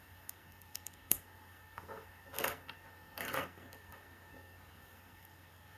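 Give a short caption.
K'nex plastic pieces being handled and snapped together by hand: faint, irregular clicks and short rustles.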